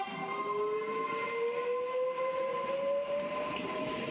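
Trenitalia Pop (ETR 104) electric multiple unit running past at close range: the whine of its electric traction drive rises steadily in pitch as it gathers speed, with a second steady tone above it, over the loud rumble of wheels on rail.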